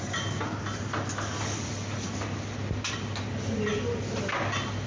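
Scattered clinks and knocks of parts and tools being handled at a wall-mounted split air conditioner, the loudest about four and a half seconds in, over a steady low hum.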